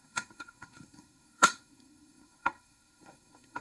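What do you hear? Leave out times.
Scattered clicks and knocks as a sewing machine's foot pedal and its cord are handled and slid back into place in the Frister and Rossman Cub 4's base.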